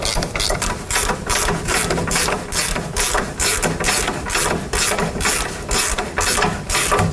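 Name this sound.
ratchet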